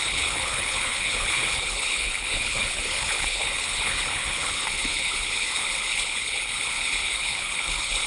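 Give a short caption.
Steady rush of water and spray under a kiteboard planing fast across the sea, with a low wind rumble on the microphone.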